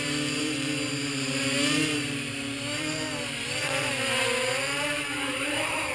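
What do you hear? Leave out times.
Mini quadcopter's brushless motors and propellers buzzing in flight, the pitch rising and falling as the throttle is worked.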